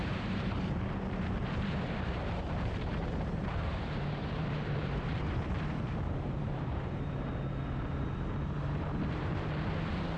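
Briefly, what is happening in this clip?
Sport motorcycle engine running on the move, with wind and road rush over the microphone.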